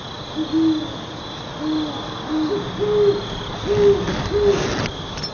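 An owl hooting: a faint, uneven series of about six short, low hoots, over the steady high chirring of crickets.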